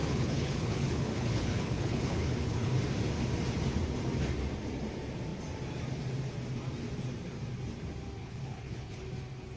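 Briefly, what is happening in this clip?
Rusich articulated metro train heard from inside the car while running between stations: a steady rumble of wheels and running gear on the rails.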